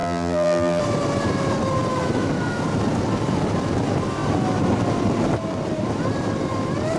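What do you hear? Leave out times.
Tiller ladder truck's Federal Signal siren heard from inside the cab over steady engine and road noise.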